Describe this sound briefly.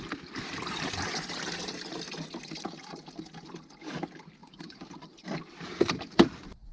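A hand splashing and rummaging in the water of a live-bait bucket to catch a small baitfish.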